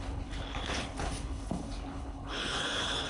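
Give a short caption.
Clear plastic shrink wrap being torn and peeled off an iPhone SE box: faint crinkling with scattered small crackles and clicks.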